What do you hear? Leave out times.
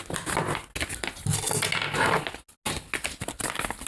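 Plastic wrapping crinkling and tearing in irregular bursts as parts are unwrapped by hand, with a few short clicks.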